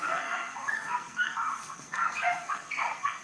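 A pack of rabbit hounds baying in full cry while running a rabbit hard, several high voices overlapping continuously. One dog has a high-pitched squealing mouth.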